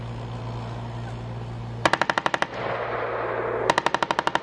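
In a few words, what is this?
machine gun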